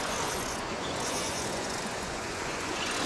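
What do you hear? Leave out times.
Small lake waves washing and breaking onto the shore: a steady rushing noise.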